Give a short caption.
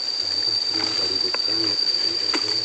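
Insects keeping up one steady, unbroken high-pitched tone.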